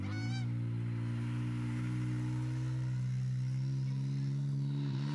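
Can-Am Maverick X3 UTV's engine running at low, steady revs, its pitch edging up a little about four seconds in.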